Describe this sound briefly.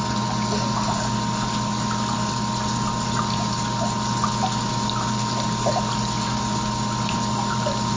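Aquarium pump running: a steady low hum under continuous trickling water, with scattered faint ticks.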